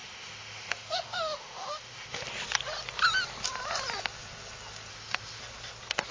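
Puppy whimpering: a run of short, high, wavering whines about half a second in, lasting some three seconds, followed by a few sharp clicks near the end.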